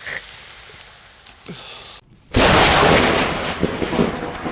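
Rain falling, then about two and a half seconds in a close thunderclap: a sudden loud crack that dies away over a couple of seconds into rolling, rumbling thunder, with rain still falling.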